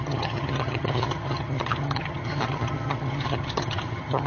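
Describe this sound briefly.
Hands picking and pulling at a Play-Doh Slime package, making scattered small clicks, crackles and rustles as it resists opening, over a steady low hum.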